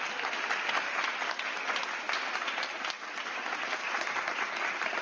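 Audience applauding: many people clapping steadily in a hall.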